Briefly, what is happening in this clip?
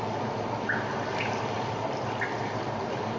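Water dripping.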